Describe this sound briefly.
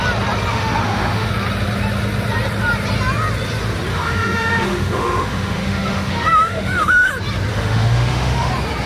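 Diesel engines of big four-wheel-drive farm tractors and a pickup truck rumbling slowly past, under the constant chatter of a crowd of children.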